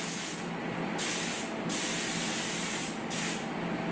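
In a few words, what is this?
spray gun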